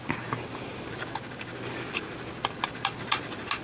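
Small screwdriver clicking and tapping against the screw terminals and plastic case of the spinning wheel's motor housing as the terminals are loosened: scattered sharp clicks, one a moment in and a quicker cluster of four or five in the second half.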